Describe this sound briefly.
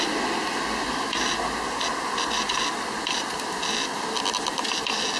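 Handling and lens-focus noise from a handheld DSLR, picked up by its built-in microphone.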